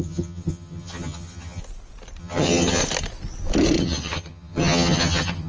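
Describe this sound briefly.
Husqvarna 435 two-stroke chainsaw being pull-started: a few handling clicks.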